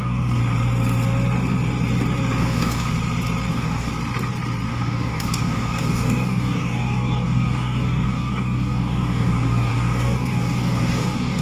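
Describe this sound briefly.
Sany SY55C mini excavator's diesel engine running steadily as the machine works, with a few short knocks from the bucket and tracks.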